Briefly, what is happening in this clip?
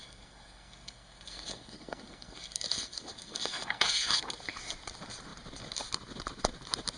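Paper rustling and crinkling close to the microphone, with many small scattered taps and scratches.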